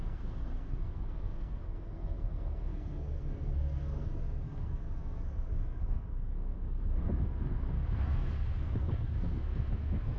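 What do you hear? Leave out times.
A car running with a steady low rumble.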